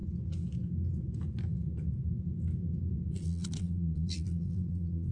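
Trading card and rigid plastic top loader being handled: a few short, scattered scrapes and clicks over a steady low hum.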